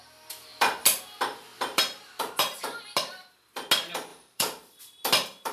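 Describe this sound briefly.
Heavy butcher's cleaver chopping a goat head into pieces on a round wooden log chopping block.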